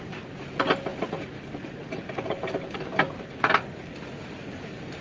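A metal hand tool clinking and scraping against the steel of a JCB bucket, in several short knocks and scrapes with a slight ring: one about a second in and a cluster between two and four seconds in.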